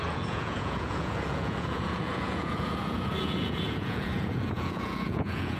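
Steady street traffic noise: vehicle engines, among them a tractor and motorbikes, running along the road.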